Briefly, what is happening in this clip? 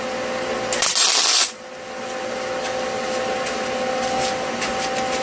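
Workshop work on a mower's sheet-metal panel: scattered clicks and knocks, and four short, loud rushing blasts of noise, over a steady hum.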